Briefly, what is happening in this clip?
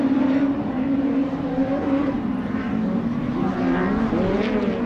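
Several STC-1600 rallycross cars, among them a Škoda Fabia Mk1, racing at high revs, their engine notes climbing and dropping over and over through gear changes and lifts.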